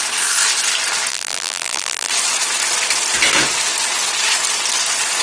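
Thick, reduced chicken curry bubbling and sizzling in a wok as it is stirred with a wooden spatula. A single clunk about three seconds in.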